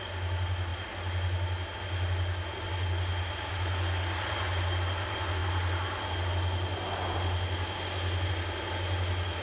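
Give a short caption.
Two SD40M-2 diesel locomotives working a loaded sand train.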